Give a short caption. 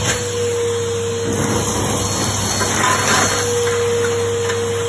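Numatic Henry vacuum cleaner running with a steady whine, its metal wand sucking ash out of a metal ash tray. Debris rattles and clicks up the tube, and the wand knocks and scrapes on the tray.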